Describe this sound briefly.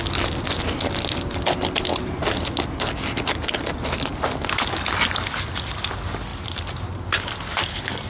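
Handfuls of wet cob, a mix of sand, clay and straw, being pressed and slapped by gloved hands onto a woven hazel wattle wall: irregular squelches and crunches with scattered sharp slaps.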